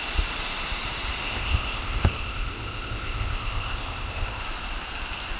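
Ocean surf breaking and washing up a sandy beach: a steady rush of waves and foam. A few short low thumps cut through it, the strongest about one and a half seconds in.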